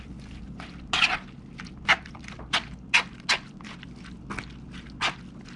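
A spoon stirring diced bell peppers, onion and chunks of fish in a plastic mixing bowl: a run of short scraping strokes, irregular, about two a second.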